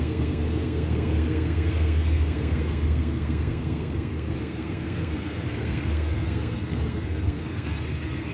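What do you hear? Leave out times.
Passenger carriages of an express train rolling past the platform with a heavy low rumble, slowing to stop.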